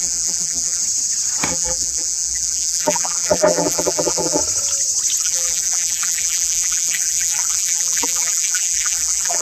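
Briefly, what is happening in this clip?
Water from a garden hose running and splashing while a fish is rinsed under it, with a steady high shrill of insects over everything and two louder knocks.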